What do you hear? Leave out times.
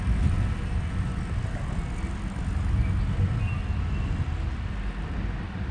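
Outdoor ambience dominated by a steady low rumble.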